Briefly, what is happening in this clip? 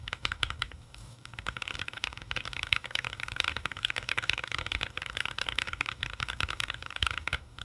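Mechanical keyboard fitted with Akko Radiant Red linear switches being typed on as a sound test. There are short bursts of rapid keystrokes with brief pauses between them.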